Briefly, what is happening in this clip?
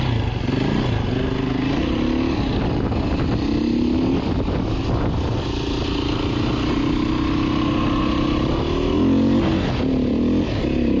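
Beta RR 450 single-cylinder four-stroke dirt-bike engine under load while riding, its pitch repeatedly rising and falling as the throttle is opened and closed.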